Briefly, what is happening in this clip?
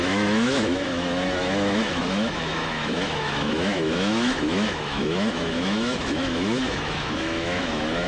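Husqvarna TE300i two-stroke dirt bike engine being ridden hard, its pitch rising and falling continuously as the throttle is opened and shut.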